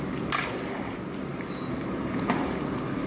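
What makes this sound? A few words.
spatula on pan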